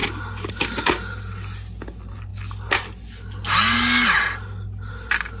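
Battery-powered gravity salt and pepper grinder's small electric motor whirring for just under a second about four seconds in, spinning up and winding down; the grinder is still empty. Before it come a few sharp plastic clicks and knocks as the grinder's parts are fitted back together, the loudest about three seconds in.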